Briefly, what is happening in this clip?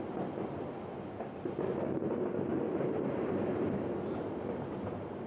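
Fireworks finale heard from far off.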